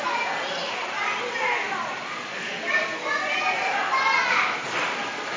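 Several children's voices talking and calling out over one another, with no other sound standing out.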